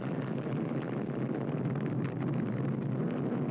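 Vanguard rocket's first-stage liquid-fuel engine firing at ignition and liftoff: a loud, steady rush of noise.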